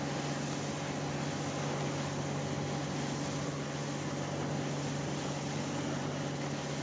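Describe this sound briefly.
Motorboat's outboard engine running steadily at speed while towing an inflatable tube, with wind and rushing water over it.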